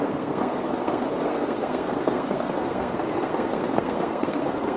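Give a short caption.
Steady rain falling, an even splashing hiss with scattered sharper drip ticks.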